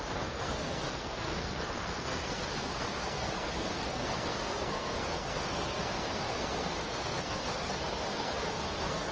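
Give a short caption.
Large waterfall in heavy flow heard close up: a very loud, steady rush of falling water that does not let up.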